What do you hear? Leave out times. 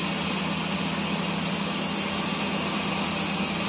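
A motor-driven machine running steadily with a constant hum.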